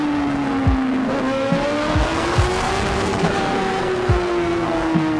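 Inline-four sportbike engine running at a steady cruise in a road tunnel, its note drifting gently up and down, with short low thumps about once a second.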